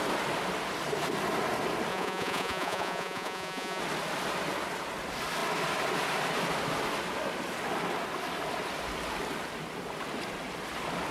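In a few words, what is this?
boat wake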